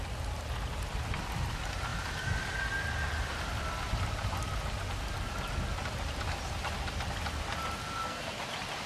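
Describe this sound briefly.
Steady rain falling.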